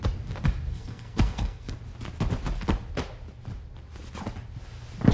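Footsteps and thuds as people grapple and move about on a training mat: irregular knocks, the loudest a heavy thump near the end.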